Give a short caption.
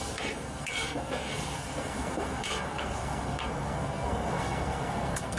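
A metal ladle stirring pineapple chunks in sweet-and-sour sauce in a large steel wok, scraping and clicking against the pan now and then over a steady sizzle from the sauce.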